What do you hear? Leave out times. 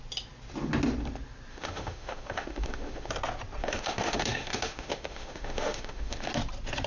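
Thin clear plastic box packaging crinkling and crackling as it is handled and pulled open, with many irregular clicks and taps.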